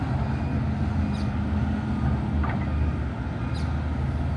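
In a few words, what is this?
engine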